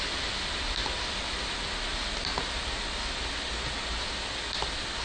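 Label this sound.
computer mouse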